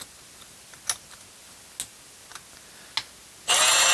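A few light clicks as a Milwaukee cordless drill fitted with a spade bit is handled, then near the end a short run of the drill's motor, spinning up and back down in under a second.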